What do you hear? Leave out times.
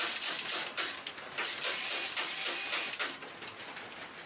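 A handheld power tool whirring with a high whine in two longer bursts and a few short ones, as it runs off the nuts holding an old push mower's engine to its tin deck.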